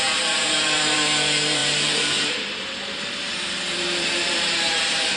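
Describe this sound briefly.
Automatic chain link fence machine running: a steady motor hum with rapid clicking from the wire-weaving mechanism.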